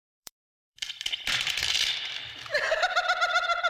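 Silence for about a second, broken by a single click. Then outdoor noise, and from past halfway a person's long, high-pitched yell held on one note as they ride a rope swing out over the water.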